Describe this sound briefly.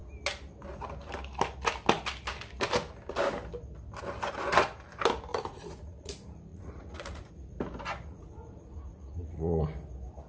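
Small parts being handled on a workbench: irregular clicks and rattles of LEDs and small metal hardware in clear plastic tubs, with the tubs and lid knocked and set down.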